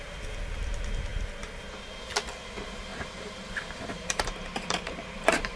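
Light clicks and taps of metal cabinet hinges and a combination square being handled and set down on a wooden cabinet door, over a steady background hum. The clicks come singly about two seconds in, then in a quick cluster, with the loudest near the end.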